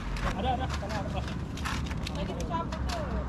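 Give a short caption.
Crushed aluminium cans clattering and scraping on asphalt as they are gathered up by hand and pushed along with a stick: many small irregular clicks and rattles. Steady traffic rumble and voices underneath.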